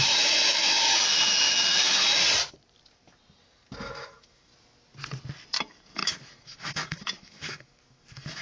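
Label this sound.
drill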